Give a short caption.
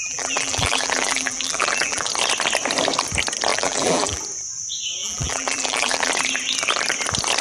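A miniature metal shovel scraping and scooping sand in short, choppy strokes.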